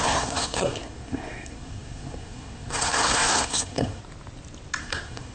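Crispy fried chicken being handled and lifted out of a cardboard takeout box: rustling and crinkling of the box and the breading in two spells, at the start and about three seconds in, with a few sharp clicks and knocks.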